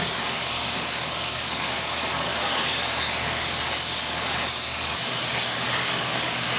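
Gas torch flame hissing steadily as it is played over a copper transmission-line flange, heating the metal up to solder-melting temperature.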